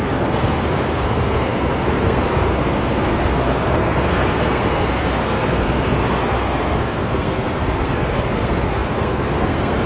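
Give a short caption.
Engines running steadily, a low drone under an even wash of noise, with no sharp events.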